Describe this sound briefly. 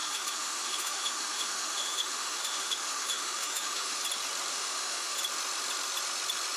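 2004 Honda Accord 3.0 V6 engine running, with a steady, rapid ticking over it from the engine bay. This abnormal noise was traced to a failing water pump.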